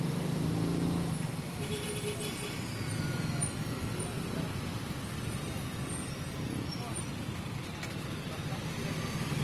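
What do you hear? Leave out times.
A car driving in slow city traffic: steady engine and road hum.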